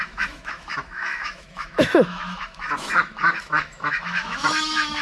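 Ducks quacking in a run of quick, short calls, with a sharp falling call about two seconds in and a longer, steady-pitched call near the end.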